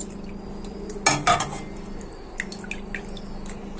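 A small metal idol knocking against a metal pot as it is dipped in milk: a few sharp metallic clinks about a second in and again near the end, with small liquid drips and splashes between them.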